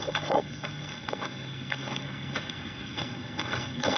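Handling noises of squash picking: scattered knocks and rustles from a plastic harvest tub of yellow crookneck squash and steps on dry garden soil, with one sharp knock about half a second in. A faint steady low hum runs underneath.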